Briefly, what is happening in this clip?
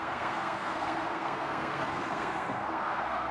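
Busy road traffic passing below.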